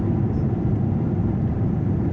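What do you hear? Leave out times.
Steady cabin noise of a Boeing 777-200ER in flight, heard from a window seat over the wing: the even roar of its GE90 engines and the airflow, unbroken throughout.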